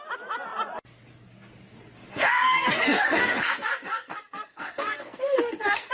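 A group of people laughing hard, with a shouted "what" in the middle of it. The laughter follows a short lull with a low hum, which begins about a second in.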